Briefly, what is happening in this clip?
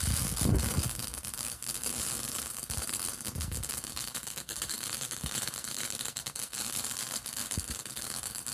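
Ground fountain firework spraying sparks.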